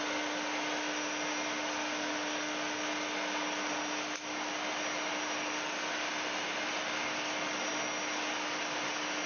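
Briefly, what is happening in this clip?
Household vacuum cleaner running steadily while a Labrador is hoovered: a constant hum under an even hiss.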